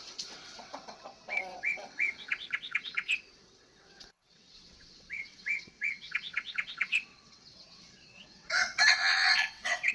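Birds: a small bird's fast chirping phrase, given twice, with lower clucks like chickens' and a short burst of wing flapping about eight and a half seconds in.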